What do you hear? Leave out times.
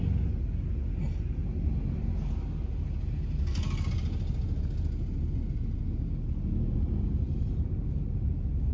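Car cabin noise while driving: a steady low engine and road rumble.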